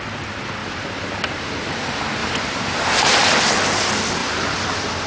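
Steady rain falling on wet pavement and puddles, with a louder hiss that swells up about two and a half seconds in and slowly dies away.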